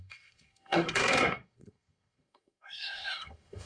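A young kitten meows once, about three seconds in: a short call that rises and then falls in pitch. About a second in, before the meow, there is a louder brief clatter, the loudest sound here.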